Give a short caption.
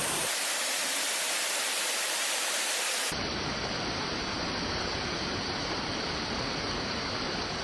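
Steady rushing of a waterfall, its tone changing abruptly a few times from shot to shot.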